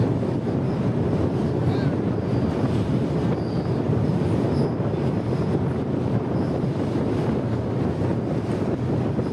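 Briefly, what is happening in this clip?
Passenger train running across a steel truss rail bridge, heard from inside the carriage: a steady, unbroken noise of wheels on rails.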